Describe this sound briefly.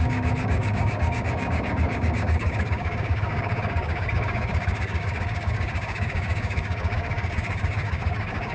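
Hand sanding a rusty steel cleaver blade: a wooden sanding block with abrasive paper is rubbed back and forth over the metal in steady, rapid strokes, scraping off rust.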